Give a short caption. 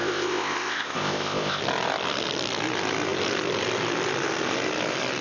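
Engines of several racing quad ATVs revving hard on a dirt track, rising and falling in pitch as the riders accelerate and back off, several machines at once.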